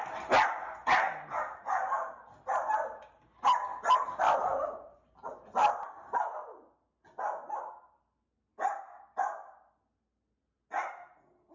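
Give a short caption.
Small dog barking repeatedly in reaction to the doorbell. A fast run of barks comes first.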